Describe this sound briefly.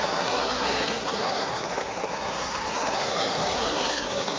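Handheld gas torch burning with a steady rushing hiss, its flame swept back and forth over freshly poured epoxy resin to draw out and pop air bubbles. The sound swells and fades a little as the flame moves.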